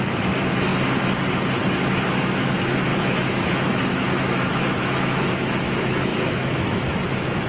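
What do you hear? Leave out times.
Diesel locomotive-hauled passenger train running at close range: a steady engine drone under a constant rumble of wheels and carriages.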